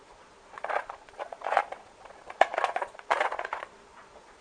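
Handling noise: rustling and small clicks in four short bursts about a second apart, as small plastic toy figures are handled and rummaged through.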